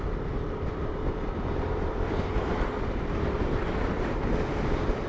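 Wind rushing over the microphone with motorcycle engine and road noise underneath, at a steady cruising pace.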